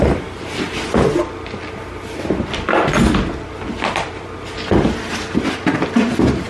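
Packaging being handled while a box is unpacked: irregular knocks, clunks and rustles, with the busiest cluster about two and a half to three and a half seconds in.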